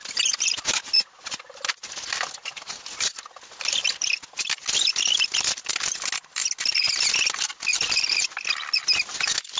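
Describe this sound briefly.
Close, dense rustling and crackling as things are handled right by the microphone, coming in several stretches.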